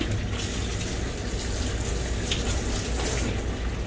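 Water spraying from a handheld pet-wash hose sprayer onto a Great Dane's coat, a steady hiss that dies down shortly before the end.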